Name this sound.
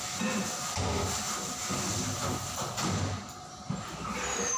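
cat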